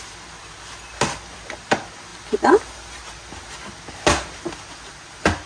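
Soft bread dough being kneaded by hand and slapped down onto the work surface, four sharp separate slaps a second or more apart.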